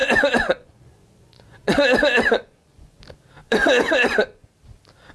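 A man deliberately coughing in separate bouts, each a short ragged run of coughs, with a brief pause between bouts: three bouts, and a fourth starting near the end. It is a demonstration of the 'cough in three paroxysms' that homeopaths link to cuprum metallicum.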